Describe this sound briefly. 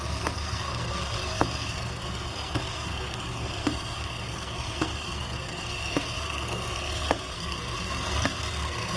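Motorized Meccano model pile driver running: a small electric motor whirs steadily through its belt and gear drive.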